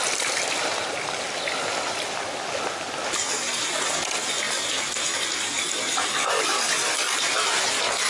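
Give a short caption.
Steady rush of flowing water, broken by a few short sharp splashes and clicks.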